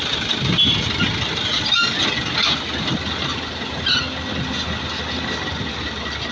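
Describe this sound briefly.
Diesel dump truck engines running steadily at low revs.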